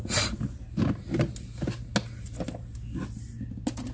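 A plastic photo-and-craft keeper case being moved and set aside: a brief swish near the start, then a series of light plastic clicks and knocks.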